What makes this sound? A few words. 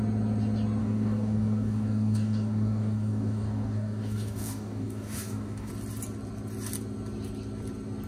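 macaw beak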